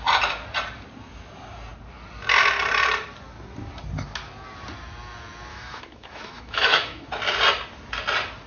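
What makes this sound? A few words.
robotic toy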